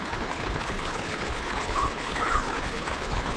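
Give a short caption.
Steady rain falling, with scattered drop ticks.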